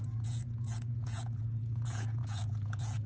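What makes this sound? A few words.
ratchet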